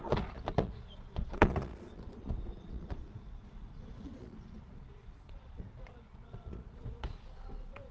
Stadtwald Köln - half pipe, skater
Skater at half pipe Stadtwaldrampe, city forest park Köln
(Sony PCM D50, Primo E172)